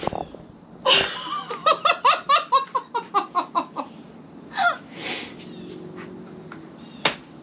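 A woman bursting into surprised laughter: a sudden start about a second in, then about a dozen quick ha-ha pulses lasting around two seconds, with a falling cry shortly after.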